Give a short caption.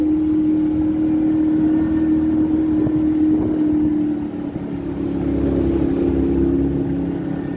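Motorboat engine running steadily, heard on board.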